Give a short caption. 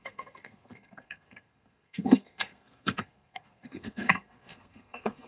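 Irregular metal clinks, knocks and scraping as a wrench works the rusty bolts of a cast iron forge and loose metal parts and a pipe leg are handled and set down on a wooden bench.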